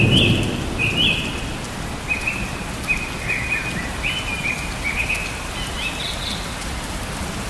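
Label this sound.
rain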